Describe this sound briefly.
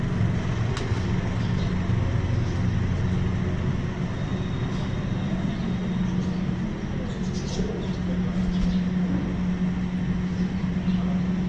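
Town street ambience with a steady low motor hum and scattered faint high chirps.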